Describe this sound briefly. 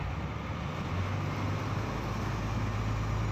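Engine of a motorized outrigger pump boat running steadily under way, a low hum under a steady rush of wind and water.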